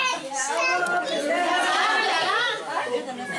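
A room full of voices, women and children talking and calling out over each other, with a high-pitched voice sliding down right at the start.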